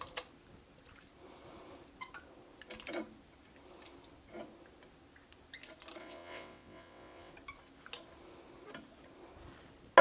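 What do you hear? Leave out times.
Spatula scraping marinated chicken pieces off a baking pan into a pot of sauce: soft wet plops and small clicks and scrapes of the spatula against the pan.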